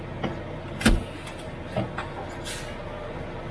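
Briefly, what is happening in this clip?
MAN TGX truck's diesel engine running steadily, heard from inside the cab.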